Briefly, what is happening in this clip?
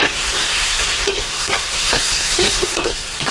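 Steel spatula scraping and clinking against a steel wok in irregular strokes, stirring chopped carrots and tomatoes that sizzle steadily in hot oil.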